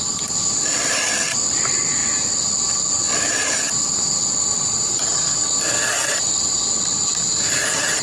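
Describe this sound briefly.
Insects droning in the undergrowth, a steady high-pitched buzz, with irregular light knocks and rustles throughout.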